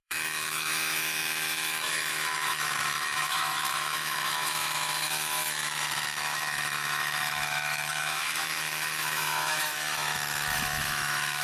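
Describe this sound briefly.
Dremel rotary tool with a sanding drum running at high speed and sanding cured epoxy filler on a wooden window sash: a steady motor whine with a rough sanding scrape.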